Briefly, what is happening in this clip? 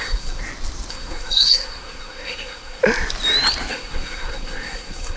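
A dog whimpering now and then.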